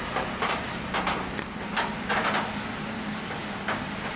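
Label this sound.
rain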